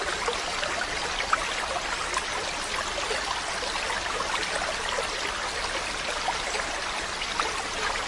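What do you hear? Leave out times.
Stream flowing steadily: an even rush of water with many fine trickles and splashes.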